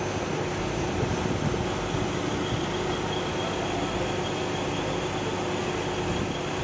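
Heavy work trucks' engines running steadily, a constant mechanical drone with a steady hum and a faint high whine.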